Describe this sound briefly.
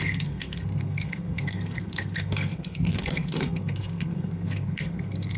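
A snap-off craft knife blade shaving and cutting dry bar soap: repeated crisp, crunchy scraping strokes as flakes and chunks break off.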